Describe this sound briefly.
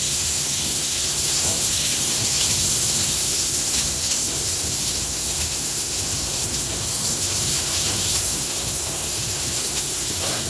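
Asparagus sizzling steadily in a hot cast-iron skillet, with a few faint clicks of metal tongs as the spears are lifted out.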